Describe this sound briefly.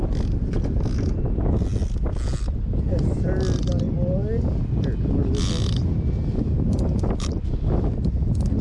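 Conventional fishing reel being cranked against a hooked kingfish, its gears ratcheting and clicking, with wind buffeting the microphone.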